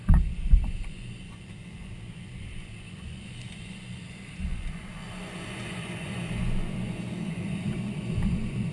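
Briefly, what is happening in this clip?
Small aircraft's piston engine running with its propeller turning.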